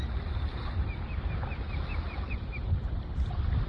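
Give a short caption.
Wind buffeting the microphone with a steady low rumble, with small birds calling over it.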